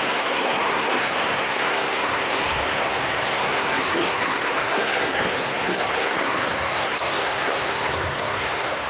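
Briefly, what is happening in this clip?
Shallow stream rushing and splashing over rocks, a steady noisy flow.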